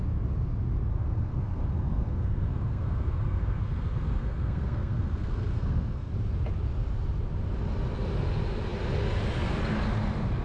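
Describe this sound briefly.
Steady low rumble of wind on the microphone while cycling.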